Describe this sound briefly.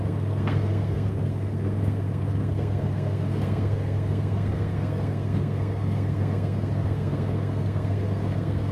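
Indesit IDC8T3 condenser tumble dryer running mid-cycle: a steady low hum from the motor and turning drum.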